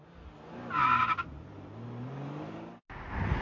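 A car engine revving with its pitch slowly rising, and a brief high tyre squeal about half a second in. It cuts off abruptly near the end, followed by a low wind rumble on the microphone.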